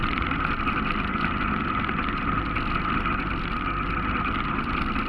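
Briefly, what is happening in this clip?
ATV engine running steadily while the machine rides along, a continuous drone with little change in pitch.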